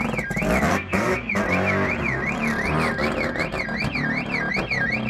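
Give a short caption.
A car alarm warbling.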